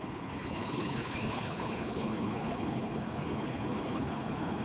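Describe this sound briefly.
MTR Vibrant Express high-speed train, a CRH380A-type electric multiple unit, pulling slowly out of the platform over a steady rumble.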